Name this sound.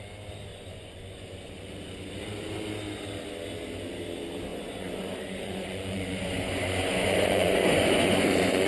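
drone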